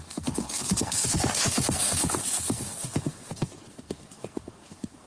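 Horse's hooves clip-clopping in a quick run of hoofbeats that grows louder, then fades away as the horse moves off.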